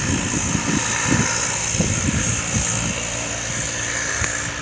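Private jet's engines heard from the ground as it climbs away after takeoff: a steady distant rush that eases off near the end, with wind gusting on the microphone.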